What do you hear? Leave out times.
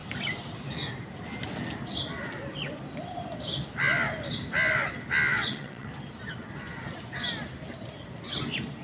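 House crows calling amid a constant chatter of short chirps from a flock of mynas.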